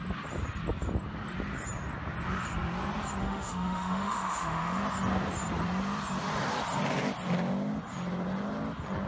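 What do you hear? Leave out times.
Subaru Impreza WRX STI's turbocharged flat-four revving hard while the car drifts, the revs rising and falling over and over, with tyre squeal swelling through the slide.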